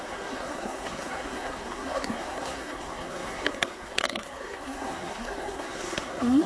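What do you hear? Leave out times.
Steady sound of running stream water, with a few short falling vocal exclamations ("oh!") and a few faint clicks as the pearl mussel is handled.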